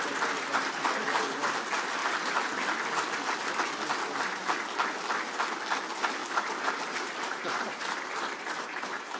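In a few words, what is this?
applause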